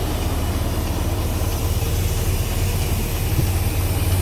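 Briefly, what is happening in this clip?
Mercedes-Benz Actros 3358's 580 hp V8 diesel idling steadily at low revs.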